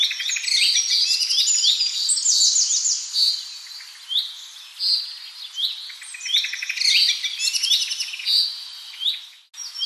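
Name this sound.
birds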